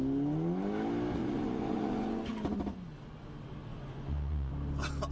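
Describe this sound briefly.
Tuned VW Golf GTI Edition 30's turbocharged four-cylinder engine heard from inside the cabin under hard acceleration: the revs climb steeply, hold high.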